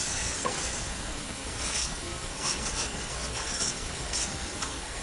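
Small hand file scraping along the cut edge of a thin copper strip in short, irregular strokes, cleaning off slag left from cutting.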